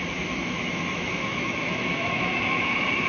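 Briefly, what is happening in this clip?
Nishitetsu electric train running at a station platform: wheels on the rails and a whining traction motor whose pitch glides, with a steady high squeal above.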